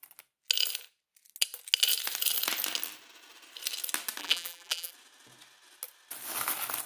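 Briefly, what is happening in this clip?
Coins being put into a full piggy bank: metallic jingling and clinking as coins slide and drop in and rattle against the coins already inside.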